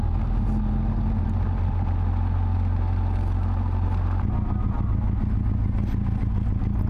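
Benelli TRK 502X parallel-twin motorcycle engine running steadily under way, heard from the rider's position with wind noise. Its low drone changes abruptly about four seconds in.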